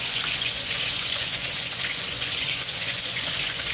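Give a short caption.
Starch-coated pork ribs deep-frying in hot oil in a wok: a steady, dense sizzle.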